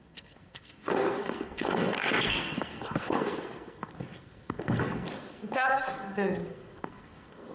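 Tennis rally on an indoor court: after a quiet start, a string of sharp racket strikes on the ball over about five seconds, with players' footsteps on the court.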